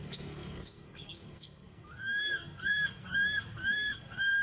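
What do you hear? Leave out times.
Baby macaque crying.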